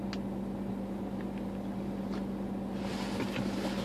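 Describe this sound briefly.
A steady low hum with a few sharp clicks and taps from fingers pressing the buttons and touchscreen of an Xtrons double-DIN car stereo.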